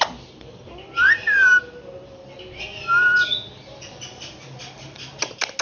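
Indian ringneck parakeet whistling twice: a short call that rises and falls, then a steadier one. Near the end comes a quick run of sharp clicks.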